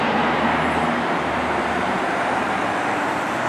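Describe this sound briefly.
Dash 8 Q400 turboprop on landing approach: its two Pratt & Whitney PW150A engines and propellers make a steady hum under a broad rush of noise.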